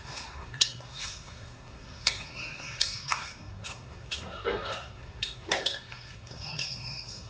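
Eating sounds: chewing and wet mouth smacks, mixed with sharp irregular clicks of chopsticks and a spoon against a stainless steel tray.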